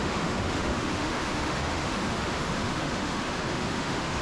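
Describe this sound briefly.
A steady rushing hiss.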